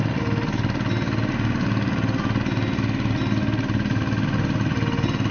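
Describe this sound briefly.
Single-cylinder diesel engine of a two-wheel hand tractor running steadily under load as it puddles and smooths a flooded rice paddy.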